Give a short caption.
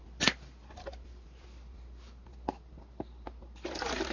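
Liquid rigidizer poured from a plastic jug through a plastic funnel into a plastic spray bottle: a few clicks and knocks of handling.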